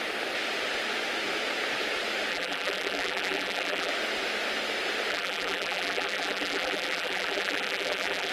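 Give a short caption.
Steady, even hiss of a Beechcraft Bonanza F33A's cockpit intercom audio feed, the cabin noise reduced to a flat rush with no clear engine note.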